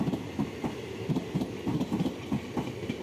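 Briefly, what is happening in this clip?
An Indian Railways WAG5 electric locomotive and its passenger coaches run through at speed.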